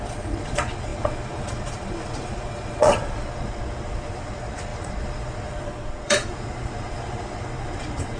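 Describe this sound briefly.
Metal ladle clinking against the rim and sides of a metal pan while stirring raw chicken pieces in coconut milk: about half a dozen separate sharp clinks.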